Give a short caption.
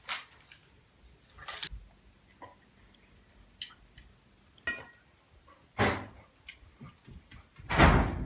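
A dog's collar tags jingling in short scattered bursts as it moves about the room.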